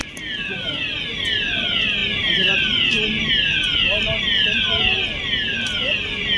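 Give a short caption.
Building fire alarm sounder of a department store's fire alarm system, still sounding after a fire inside.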